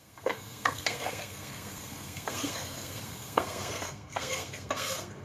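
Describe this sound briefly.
Kitchen knife cutting tomatoes on a plastic cutting board: irregular knocks of the blade on the board. Later the tomato pieces are scraped off the board onto a plate and the board is shifted on the counter.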